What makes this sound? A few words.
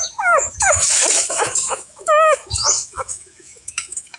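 puppy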